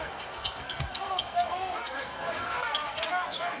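Basketball dribbled on a hardwood court, with short sneaker squeaks from players cutting.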